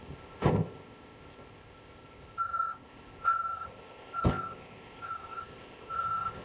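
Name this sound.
backhoe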